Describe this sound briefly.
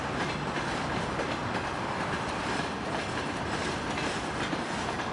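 Freight train wagons rolling past at speed: a steady rumble of steel wheels on the rails with a clatter of wheels over rail joints.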